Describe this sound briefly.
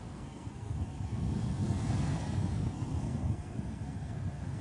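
Black Sea surf on a sandy beach: waves breaking and washing up the shore.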